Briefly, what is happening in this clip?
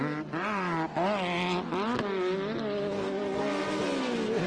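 Engines of off-road race trucks revving hard and racing past on a dirt track, several at once, their pitch sweeping up and dropping over and over as they accelerate, shift and lift for corners, with a loose spray of dirt from the tyres.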